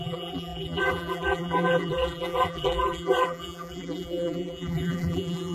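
Car horns honking in a quick, even rhythm, about four short blasts a second, for some two and a half seconds starting just over half a second in, over the rumble of slow street traffic.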